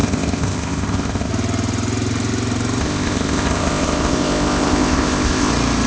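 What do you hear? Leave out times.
Honda Foreman ATV's single-cylinder engine running steadily as the quad rides along a trail.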